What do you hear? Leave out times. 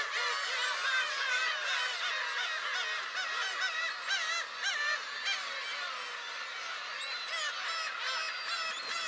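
Colony of black-tailed gulls calling without a break: many cat-like mewing cries overlap into a dense chorus.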